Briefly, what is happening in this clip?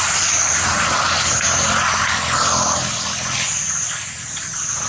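Outdoor ambience.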